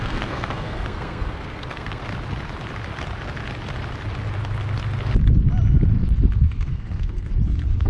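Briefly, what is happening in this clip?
Rain falling steadily on the water and the boat, an even hiss.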